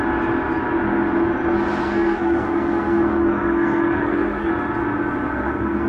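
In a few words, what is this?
gong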